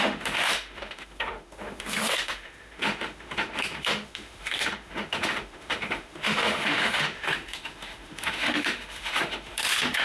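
Blue packing tape being pulled and peeled off the plastic paper tray of a new inkjet printer, with irregular clicks and rattles from the tray and the tape's rasping rip.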